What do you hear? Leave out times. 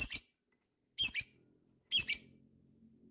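Lovebird giving its long chattering 'ngekek' call.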